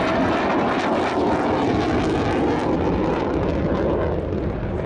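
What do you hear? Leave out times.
Saab 37 Viggen's single Volvo RM8 afterburning turbofan, a loud, continuous jet noise as the fighter manoeuvres overhead.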